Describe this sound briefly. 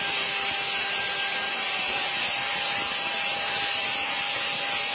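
Steady loud machinery whine and hiss from a large transport aircraft's running systems during a main landing-gear retraction.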